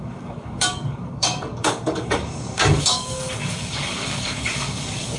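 Gas stove burner being lit: a series of sharp igniter clicks, then the gas catches just before three seconds in with the loudest pop, and the flame burns on with a steady hiss.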